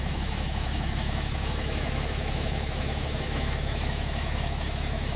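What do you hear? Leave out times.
Heavy truck's diesel engine idling steadily.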